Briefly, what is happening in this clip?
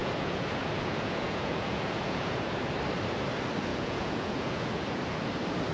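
Great Falls of the Androscoggin River rushing.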